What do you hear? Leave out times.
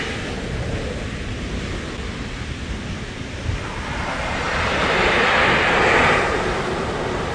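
Ocean surf: waves breaking and washing up a sandy beach, swelling and easing in repeated surges. Wind rumbles on the microphone throughout.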